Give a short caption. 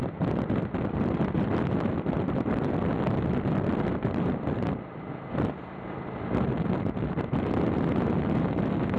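Heavy wind rushing over the microphone of a camera riding on a motorcycle at highway speed.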